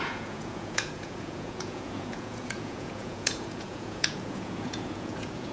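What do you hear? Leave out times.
Sparse, faint clicks and taps of carbon-fibre drone frame arms, plates and small screws being handled and fitted together.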